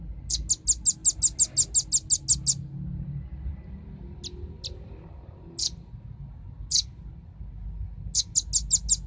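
Velvet-fronted nuthatch calling: a fast run of sharp, high chips, about seven a second for two seconds, then four single chips spaced a second or so apart, and a shorter run of about six chips near the end.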